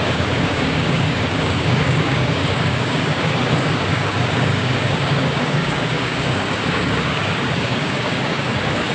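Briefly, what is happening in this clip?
Small waterfall pouring over rocks into a shallow pool.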